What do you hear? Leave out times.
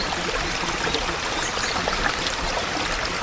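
Steady running water, an even rushing hiss with no breaks or changes in level.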